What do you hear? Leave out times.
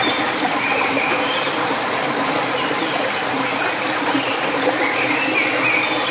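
Steady rush of running water, with short, high bird chirps scattered over it.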